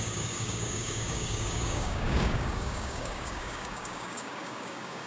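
Street traffic: a steady low rumble that swells about halfway through as a vehicle passes, then fades away.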